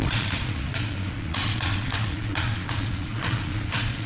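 Chalk clicking and tapping on a blackboard as words are written: a string of sharp, irregular clicks, about two or three a second, over a low steady room hum.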